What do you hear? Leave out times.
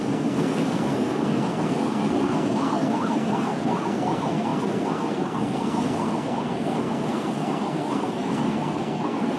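Trains rumbling across a steel girder railway bridge, mixed with busy road traffic below. The loudest stretch comes first as a high-speed train passes.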